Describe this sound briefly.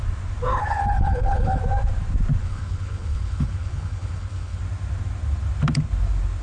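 Scattered clicks of a computer mouse and keyboard over a steady low hum.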